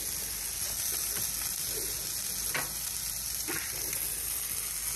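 London broil sizzling on a hot Blackstone flat-top griddle: a steady frying hiss with a few sharp pops of fat.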